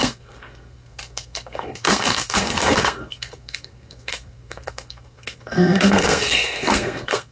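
Utility knife cutting the packing tape along the edge of a cardboard mailer box, with scratching, tearing and clicking from the cardboard in short bursts, loudest about one and a half seconds in and again about five and a half seconds in.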